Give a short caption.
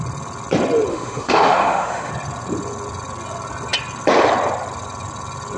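Cricket bowling machine in use.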